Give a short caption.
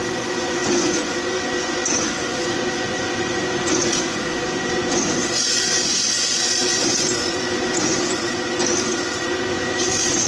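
Bench pillar drill press running with a steady motor whine while its twist bit cuts through a flat steel strip.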